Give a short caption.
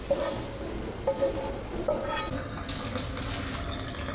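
Ground beef and vegetables frying in a skillet, sizzling as a spatula stirs and scrapes the pan.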